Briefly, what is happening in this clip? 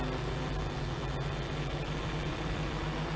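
BMW race cars' engines running around the circuit, mixed with a steady low hum.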